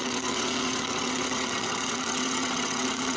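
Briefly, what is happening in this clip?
Small portable engine-driven machine running steadily at constant speed, a continuous drone with a strong low hum.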